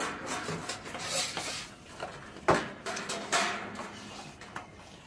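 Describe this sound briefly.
XL American Bully dogs eating from stainless steel bowls: crunching food and the bowls clattering and knocking.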